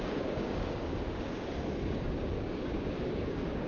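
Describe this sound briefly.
Ocean surf breaking and washing up the beach, with wind buffeting the microphone; the rush eases briefly a couple of times between waves.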